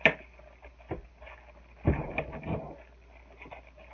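Scissors cutting into a mailed package, with the packaging rustling: a sharp snip about a quarter of a second in, a few small clicks, and a stretch of crinkling around two to three seconds in.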